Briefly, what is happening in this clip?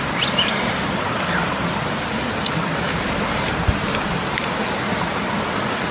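Steady high-pitched insect drone, with scattered small clicks and rustles as fruit and a leaf are handled.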